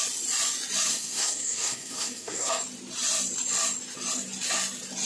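Wooden spatula stirring and scraping dry-fried shredded chicken and coconut around a non-stick frying pan, in a steady rhythm of short scrapes, about two to three a second. A steady low hum runs underneath.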